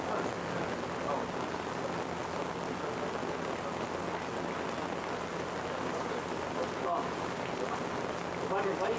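A steady, even hiss, with faint voices here and there and a man's voice coming in near the end.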